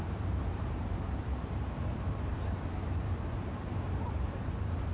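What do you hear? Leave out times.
Steady low rumble of outdoor city background noise, with a few faint, brief high notes scattered through it.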